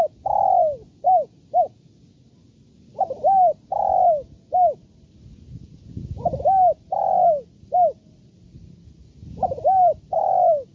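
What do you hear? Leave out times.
Spotted dove cooing.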